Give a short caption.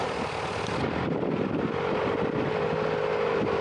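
Auverland 4x4's engine working off-road, its revs rising and falling as it climbs and drops over sandy mounds, heard from a distance.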